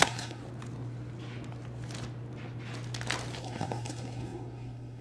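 Wrapping paper crinkling in a baby's hands, in irregular short rustles, the loudest about a third of half a second in.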